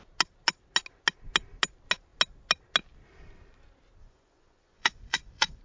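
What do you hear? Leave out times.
Metal tent pegs being hammered into hard clay ground with the head of a small hatchet.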